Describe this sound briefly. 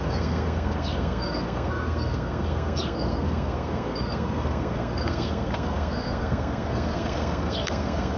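High-speed passenger ferry's engines running steadily at speed with the rush of its wash, heard at a distance.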